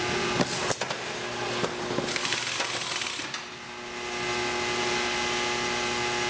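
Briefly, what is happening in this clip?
BEL 252 case sealer running: a steady motor and drive hum with a hiss over it. Irregular sharp knocks and clacks come from the machine's mechanism, and the running sound breaks off briefly several times.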